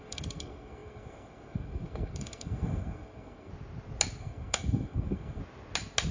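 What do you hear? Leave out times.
A ratchet and a click-type torque wrench working on intake manifold bolts, tightening them to torque spec. Scattered ratcheting clicks run through.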